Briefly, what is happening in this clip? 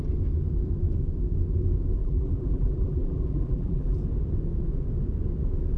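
Steady low rumble of a car driving along a road, its engine and tyre noise heard from inside the cabin.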